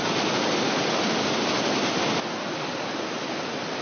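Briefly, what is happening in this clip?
Steady rush of white water from Shannon Falls' creek cascading over boulders.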